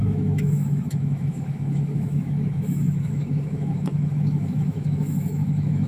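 Steady low rumble of a vehicle's engine and tyres heard from inside the cabin as it rolls slowly along a dirt road, with a few faint ticks.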